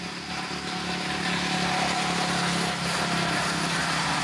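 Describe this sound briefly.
A motor vehicle passing by.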